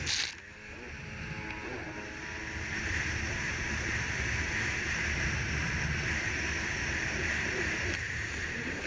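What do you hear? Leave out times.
Racing jet ski engine running hard with rushing water and wind noise.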